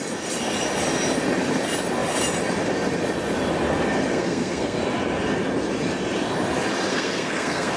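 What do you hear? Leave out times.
Freight train's tank cars rolling across a steel trestle: a steady rumble and clatter of wheels on the rails.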